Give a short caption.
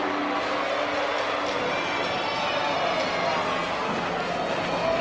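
Steady noise of a large crowd, many voices at once with no single voice standing out.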